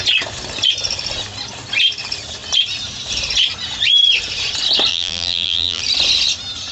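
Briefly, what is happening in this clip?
A flock of budgerigars chirping and chattering without pause, many quick high calls tumbling over one another, with a brief flutter of wings now and then.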